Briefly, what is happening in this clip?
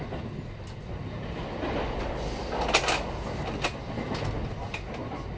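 JR West 223 series 1000 electric train running, heard from inside the car: a steady low rumble of wheels on the rails, broken by a few sharp clicks from the wheels over the track.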